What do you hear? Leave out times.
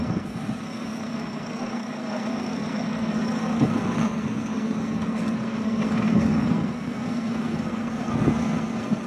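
Backhoe loader's diesel engine running steadily while its digging arm works a trench, with a thin high whine above it and a few knocks.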